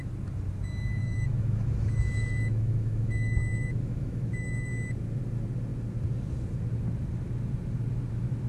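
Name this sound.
truck engine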